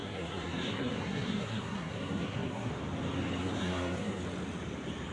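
Steady drone of a small motor-vehicle engine mixed with street traffic noise, heard from an open becak (pedicab) moving through city traffic.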